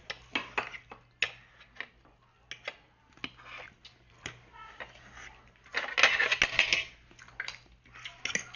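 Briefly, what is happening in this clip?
Eating by hand from a ceramic plate: fingers picking and pressing food against the plate make scattered small clicks and scrapes, mixed with chewing.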